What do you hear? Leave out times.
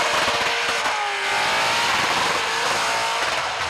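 Supercharged, fuel-injected LS V8 in a Holden Commodore ute revving hard during a burnout, its pitch rising and falling again and again, over the steady noise of the spinning rear tyres.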